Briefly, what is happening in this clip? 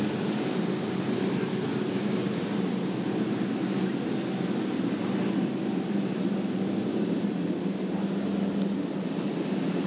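Twin outboard engines of a center-console boat running at speed, with water rushing and spraying off the hull and some wind on the microphone.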